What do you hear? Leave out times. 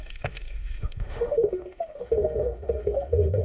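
Underwater sound on a reef, picked up by a diver's camera: water noise with a steady scatter of sharp clicks and crackles.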